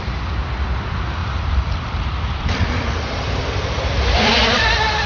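Twin brushless motors of an RC mono-hull speedboat running at speed, a high motor whine with the hiss of spray from the surface-drive props. It grows louder from about four seconds in as the boat passes close, over a steady low wind rumble on the microphone.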